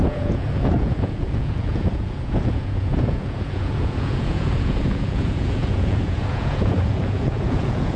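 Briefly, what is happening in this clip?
Wind buffeting the microphone over the steady drone of a speeding tour boat and water rushing past its hull through river rapids.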